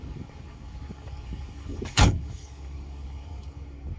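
A single loud thump about two seconds in as a part of the pickup's cab is shut, over a low, steady rumble of handling and wind.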